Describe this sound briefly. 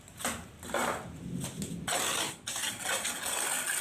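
Steel plastering trowel scraping and spreading cement mortar across a wall in irregular strokes, with metallic scrapes of the trowel against the mortar board.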